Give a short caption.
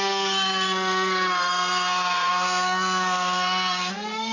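Homemade jointer's electric cutter motor running with a steady whine.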